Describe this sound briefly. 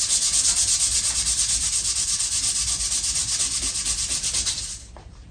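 Wooden axe handle being hand-sanded.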